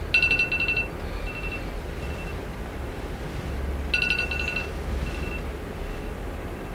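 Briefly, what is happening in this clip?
Wake-up alarm beeping.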